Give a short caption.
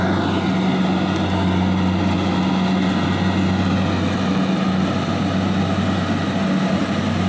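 Kubota DC70 combine harvester's diesel engine running steadily as it cuts and threshes rice: a steady low hum over an even rushing noise.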